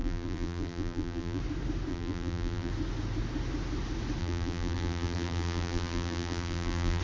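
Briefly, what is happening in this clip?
Ford 6.4-litre Power Stroke V8 diesel pickup running steadily at low speed, a continuous low rumble with a few sharp knocks.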